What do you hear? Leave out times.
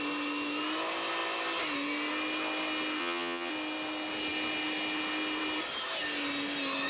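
Tractor running in the field pulling a grain cart, its engine and drivetrain giving a steady whine that dips and shifts in pitch now and then.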